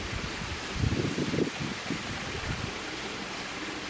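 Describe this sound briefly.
Steady outdoor background hiss, broken now and then by low rumbling gusts of wind on the microphone.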